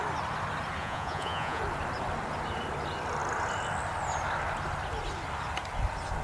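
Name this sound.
wind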